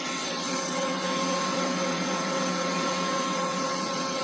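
Electric mixer running steadily with a constant motor whine, whipping egg whites and sugar into a meringue.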